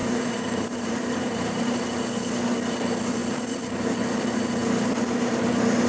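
Clausing metal lathe running steadily, its tool cutting the V-groove of a spinning pulley with a steady hum. A high, thin whine stops about five and a half seconds in.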